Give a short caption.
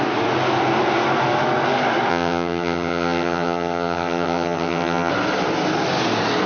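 A field of dirt-track sportsman race cars running at racing speed, their engines loud and continuous as the pack goes around the oval.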